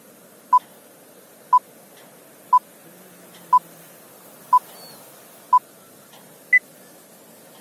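Film-leader countdown beeps: six short, identical beeps a second apart, then a seventh, higher beep a second later that ends the count.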